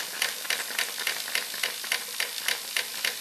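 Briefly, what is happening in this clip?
Fleischmann 135/2 toy steam engine running, its cylinder exhausting steam in a rhythmic chuff with a hiss and mechanical clicking on each stroke.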